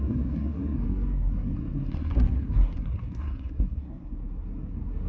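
Steady low rumble of a car driving along a road, engine and tyre noise, with a few faint knocks about halfway through.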